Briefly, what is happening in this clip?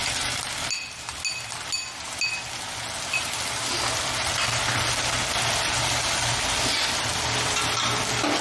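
Chopped tomatoes frying with browned onions in a hammered metal kadai.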